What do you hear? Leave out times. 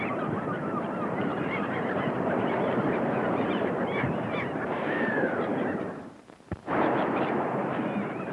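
A dense, massed chorus of birds calling with goose-like honks, many short calls overlapping.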